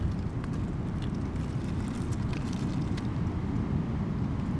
dry leaves during storm
the city, the country & me: march